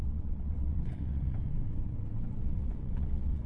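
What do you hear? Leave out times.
GMC Sonoma pickup's engine running and its tyres on the road, heard from inside the cab while driving.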